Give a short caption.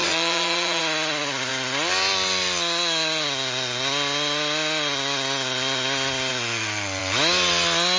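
Husqvarna two-stroke chainsaw ripping lengthwise through an ash log under load.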